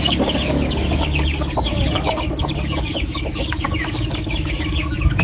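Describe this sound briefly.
A flock of chickens feeding: hens and roosters clucking while many chicks keep up a dense, continuous peeping.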